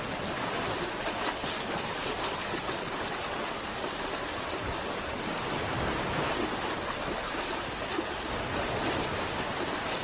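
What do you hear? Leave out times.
Steady rush of water flowing along a stone-lined village irrigation channel, with water pouring from spouts into it.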